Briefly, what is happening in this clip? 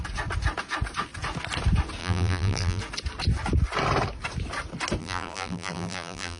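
A mare being hand-milked into a plastic bucket: a quick, uneven run of short squirts and rustles, with one louder burst of noise late on.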